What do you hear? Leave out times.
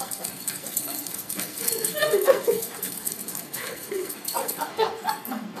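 Puppies play-fighting, giving a few short whines and yips, with scattered sharp clicks.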